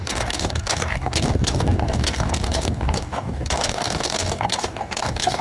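Hooves of a pair of carriage horses clip-clopping on wet pavement: a quick, irregular run of sharp clacks.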